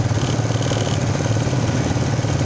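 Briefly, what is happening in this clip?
Off-road vehicle engine running steadily at a low, even speed.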